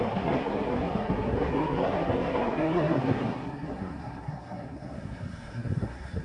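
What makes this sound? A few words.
passing train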